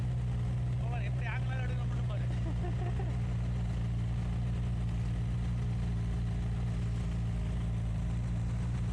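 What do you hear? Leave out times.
Motorcycle engine idling steadily, with people's voices talking faintly over it.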